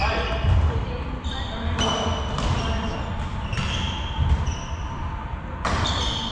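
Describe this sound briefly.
Badminton doubles rally on a wooden sports hall floor: rackets striking the shuttlecock in sharp clicks, with many short squeaks from court shoes and thuds of footsteps throughout.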